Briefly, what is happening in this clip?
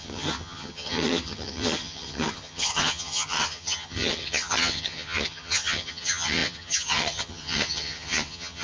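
A person biting and chewing freezer frost, with many irregular, crisp crunches of packed ice crystals.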